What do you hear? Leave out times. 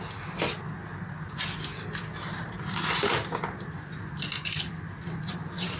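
Paper wall-calendar pages being turned and handled: scattered rustles and crinkles of paper, with a few louder crackles.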